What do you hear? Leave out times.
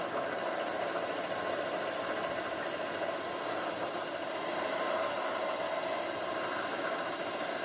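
Jenn Wei JMY-series multi-axis CNC turning-milling center running: a steady, unbroken machine noise with a constant high tone over it.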